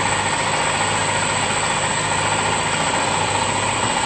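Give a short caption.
Boutelje Honey Auger running steadily, its motor-driven auger grinding slabs of crystallised honey: an even machine hum with a constant high-pitched whine over it.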